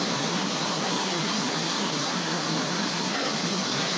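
Steady, even rushing noise with no distinct events, and one faint short tick near the end.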